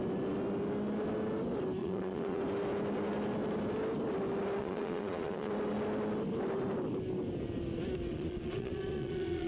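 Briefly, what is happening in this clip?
Kawasaki ZX-10R inline-four engine at track speed, heard from on the bike under heavy wind rush.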